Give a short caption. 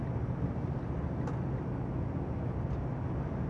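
Interior of a semi-truck cab at highway speed on a wet road: a steady diesel engine drone with tyre and road noise.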